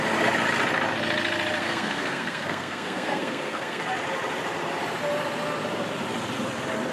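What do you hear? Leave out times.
Street traffic: the steady noise of vehicles with their engines running, passing along a town road.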